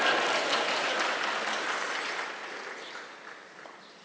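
Audience applauding, the clapping fading gradually until it has nearly died away by the end.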